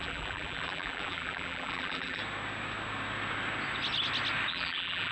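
Great spotted woodpecker pecking at a fat-ball feeder: a few faint taps, then a quick run of about six taps about three and a half seconds in, followed at once by a short bird call, over a steady hiss.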